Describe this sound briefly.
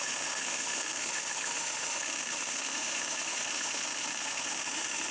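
Empire B33 electromagnetic solenoid toy engine running steadily: a loud, even, noisy mechanical sound with several steady tones running through it.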